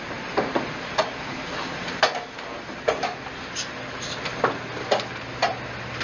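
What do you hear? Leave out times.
Wooden chess pieces being set down on a wooden board and a chess clock being pressed during fast play: about fifteen sharp clicks and taps at uneven intervals, over a faint steady hum.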